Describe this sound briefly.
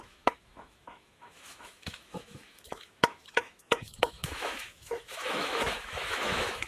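Irregular hard wooden knocks as a log is pounded down onto a wooden stake.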